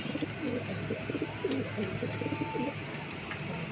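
Racing pigeons cooing in a loft: a run of low, repeated coos over a steady low hum.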